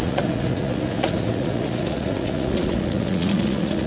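Chevrolet Silverado pickup driving slowly over beach sand, heard from inside the cab: a steady low engine and tyre drone with a few light clicks.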